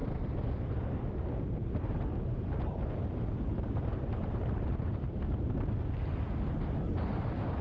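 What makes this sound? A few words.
wind noise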